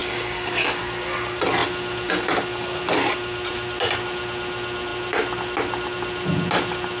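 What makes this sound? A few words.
spatula and pot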